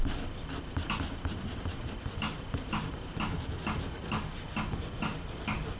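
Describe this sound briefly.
Wooden pencil sketching on paper.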